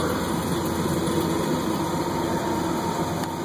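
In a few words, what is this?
machine hum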